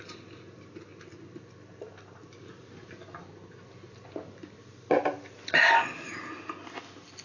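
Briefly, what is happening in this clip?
A man drinking beer from a can, with faint mouth and swallowing sounds and small clicks.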